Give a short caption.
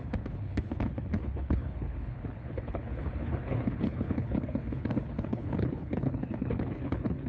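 Fireworks display.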